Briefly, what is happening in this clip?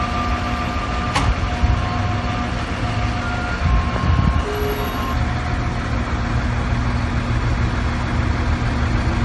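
Truck-mounted crane's diesel engine running steadily, a low continuous hum.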